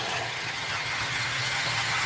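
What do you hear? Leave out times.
Motorized Thomas & Friends TrackMaster toy train running on plastic track: a steady whir from its small battery motor and gears.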